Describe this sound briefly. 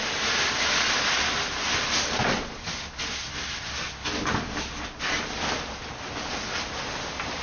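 Sleeping bag and its stuff sack rustling as they are pulled out and spread over a sleeping mat.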